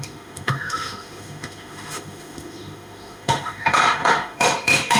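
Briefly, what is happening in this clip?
A plastic spoon tapping and scraping against a ceramic plate while spreading minced meat filling: scattered light clicks.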